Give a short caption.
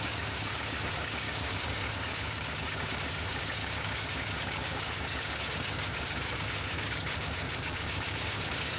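Bristol Hercules fourteen-cylinder, double-row sleeve-valve radial engine running steadily with its propeller turning.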